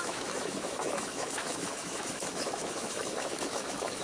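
Geothermal hot spring bubbling and gurgling, a dense steady churn broken by many small irregular pops.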